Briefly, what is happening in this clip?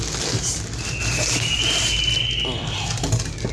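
Plastic wrapping crinkling and rustling as a boxed voltage stabilizer is handled and pulled out of its packing, with small irregular crackles throughout.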